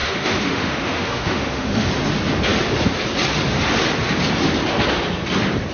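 Tornado wind blowing hard: a loud, continuous rush of noise that surges and eases every second or so.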